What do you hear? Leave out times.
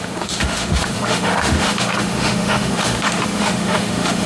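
Close-miked eating of a lettuce salad: irregular crunching and wet chewing, with a fork scraping and clicking against a glass bowl. A steady low hum runs underneath.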